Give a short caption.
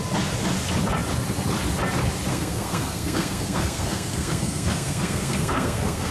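Steam train passing close by: a steady hiss of escaping steam.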